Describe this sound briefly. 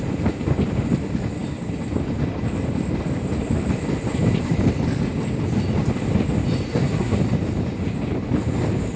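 Passenger train coaches running round a curve, heard from an open coach doorway: a steady loud rumble and clatter of wheels on the rails, with a faint high squeal of the wheels on the curve.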